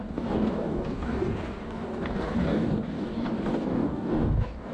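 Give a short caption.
Mountain bike running down a dirt trail: knobby tyres rolling on packed earth and the bike rattling and knocking over bumps, under steady wind buffeting the microphone.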